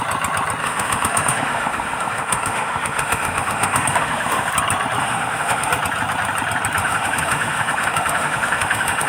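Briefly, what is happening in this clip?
Two-wheel hand tractors' single-cylinder diesel engines running steadily under load while working the field, with a rapid, even firing beat.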